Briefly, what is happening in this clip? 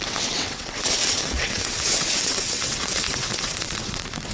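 Pile of dry twigs catching fire, crackling and snapping with many small sharp pops.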